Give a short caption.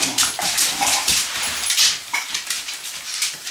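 Puppies playing rough on a tile floor: a busy patter of short clicks and scuffles from paws and a ball, with occasional whines and yips.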